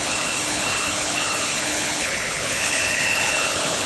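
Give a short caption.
Steady rushing noise of a running motor-driven fan, with a faint low hum and a thin high whine that come and go.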